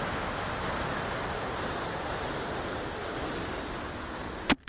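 Air rushing loudly past a model rocket's airframe and on-board camera in flight. Near the end it breaks off in a few sharp bangs, the ejection charge firing to separate the rocket and deploy the recovery system, and then the noise falls away.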